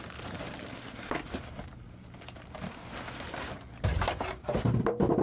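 Clear plastic packaging crinkling as it is handled and pulled free, with a sharp click about one and a half seconds in and louder, busier crinkling near the end.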